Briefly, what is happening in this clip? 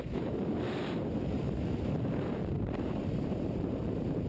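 Twin Otter's turboprop engines droning steadily inside the cabin.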